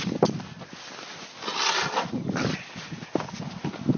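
Handling noise from a phone camera held against a ski jacket: knocks near the start and a little after three seconds, and a hissing rustle of fabric about two seconds in. Steps crunching in snow come in among them.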